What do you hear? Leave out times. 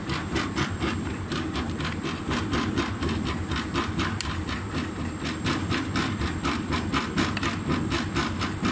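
Pellet press running, pushing poultry farm waste through its 8 mm pellet die: a steady machine drone with a fast, regular clacking beat.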